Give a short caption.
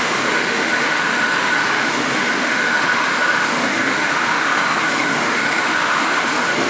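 Plasser & Theurer 09-16 CAT track tamping machine's diesel engine and hydraulics running steadily.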